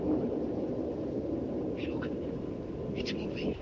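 A continuous low rumble of thunder, with a few faint crackles and a louder sudden crash near the end.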